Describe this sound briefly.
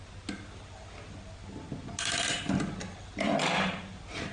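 Brass pendulum-clock movement being wound with its key and handled on a wooden bench: a dozen or so irregular metal clicks and knocks, a few of them ringing briefly.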